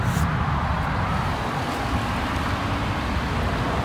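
Pickup truck engine idling, a steady low rumble with an even background hiss.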